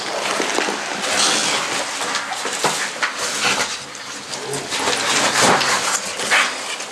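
Footsteps scuffing down a stairway, mixed with rustling and knocks from a handheld camera being carried.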